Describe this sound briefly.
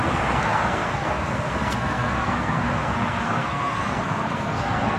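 Road traffic: a steady hiss of passing vehicles.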